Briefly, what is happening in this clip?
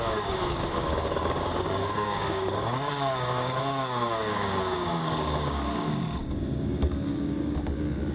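Yamaha TZ250 two-stroke racing motorcycle engine heard from on the bike, its pitch rising and falling several times as the bike slows down.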